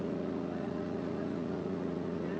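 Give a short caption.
Uerdinger railbus's underfloor diesel engine idling with a steady, even hum.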